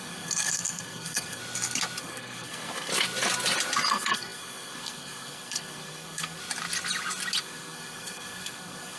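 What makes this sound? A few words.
handling noise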